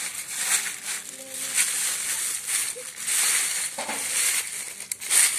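Thin plastic bag crinkling and rustling in irregular bursts as a hand handles it, with a load of fish inside.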